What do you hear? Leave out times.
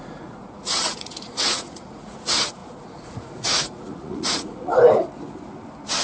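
Tamiya TS-11 Maroon aerosol spray can hissing in about seven short bursts as a model fuel tank is sprayed in quick passes.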